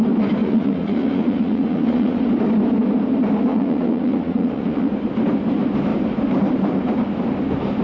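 Subway train running at speed through a tunnel, heard from inside the car: a steady, loud rumble of wheels on rail and tunnel noise.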